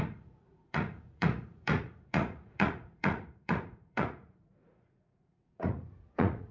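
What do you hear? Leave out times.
Hammer driving a nail into a wooden plank brace.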